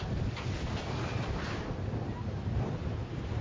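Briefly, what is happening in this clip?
Steady rush of wind on the microphone and the rumble of a mine-train roller coaster running along its track, heard from a rider's seat.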